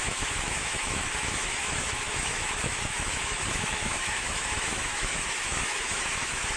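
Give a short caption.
Vertical high-speed film slitting machine running: a steady, even hiss and whir that holds one level throughout.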